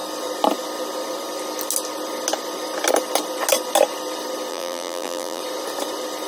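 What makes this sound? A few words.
kitchen utensils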